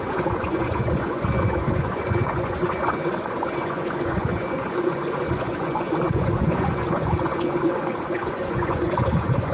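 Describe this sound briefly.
Shallow river water flowing and trickling steadily.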